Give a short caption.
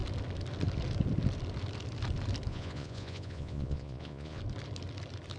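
Wood campfire crackling, with wind buffeting the microphone as a low rumble.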